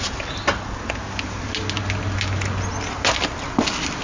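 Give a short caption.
Irregular sharp metallic clicks and clinks of a socket and torque wrench being worked on a car's front hub nut as it is tightened to torque, over a low steady background rumble.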